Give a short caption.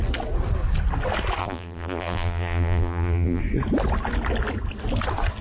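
Small hooked trout being reeled in to a float tube: reel and line working over a low rumble of wind on the microphone, with water splashing as the fish thrashes at the surface.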